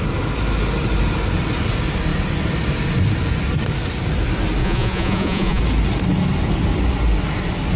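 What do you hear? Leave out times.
Steady low rumble of a car driving slowly, heard inside the cabin: engine and tyre noise on the road.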